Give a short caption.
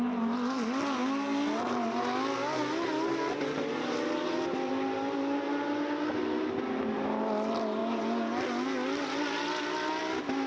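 Lamborghini Huracán GT3 race cars' V10 engines going past at racing speed, the pitch falling on downshifts under braking and climbing again on the upshifts, with more than one car overlapping at times. A few short crackles come near the downshifts.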